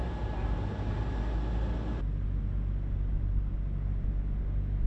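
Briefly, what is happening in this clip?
A large vehicle engine idling with a steady low hum, with voices talking in the background.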